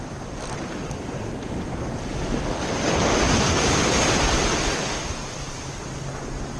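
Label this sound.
ocean waves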